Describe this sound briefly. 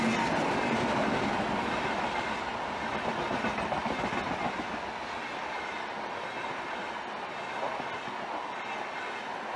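Diesel locomotive passing at speed.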